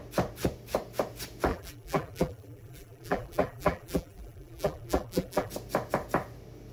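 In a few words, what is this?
knife chopping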